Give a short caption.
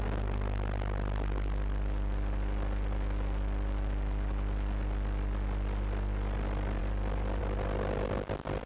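Arfun 90 mm FPV racing quadcopter's motors heard through its onboard video-transmitter microphone: a loud, steady electrical buzz with a whine that wavers in pitch as the throttle changes.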